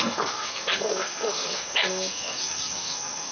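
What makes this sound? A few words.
dog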